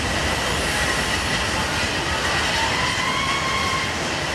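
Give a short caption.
FS Gr. 625 steam locomotive ('Signorina') and its train rolling slowly into the station: a steady rumble of wheels on rail with several brief high squeals.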